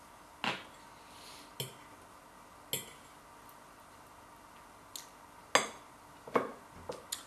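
Metal fork clinking and scraping against a plate while cutting pancakes: about eight separate sharp clinks, spaced irregularly, bunching up and loudest in the second half.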